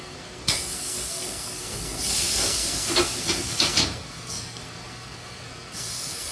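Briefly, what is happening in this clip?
Hankyu train's double sliding passenger door closing, with hisses of air from its door engine.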